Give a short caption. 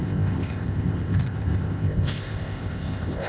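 French toast frying in a nonstick pan on a gas stove: light sizzling and occasional scrapes and taps of a wooden spatula, over a steady low hum that is the loudest sound throughout.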